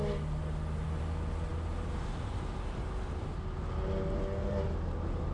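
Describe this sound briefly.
Car engine being driven, its pitch climbing during runs of acceleration and dropping back several times over, with steady road noise underneath.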